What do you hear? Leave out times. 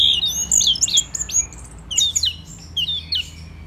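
Orange-headed thrush singing in long bursts of rapid, varied high twittering notes, about five bursts separated by short pauses.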